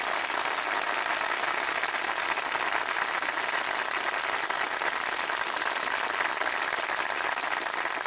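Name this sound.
audience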